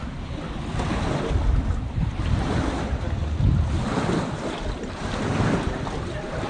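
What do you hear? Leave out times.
Wind buffeting the microphone, with choppy lake water lapping and splashing against a wooden jetty in uneven surges.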